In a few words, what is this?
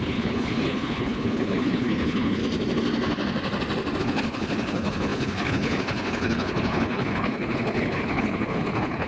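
steam train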